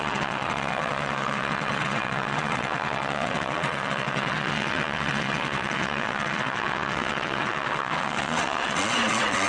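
Road traffic passing close by, cars and then a van, with a steady engine note underneath that wavers near the end as the van goes past.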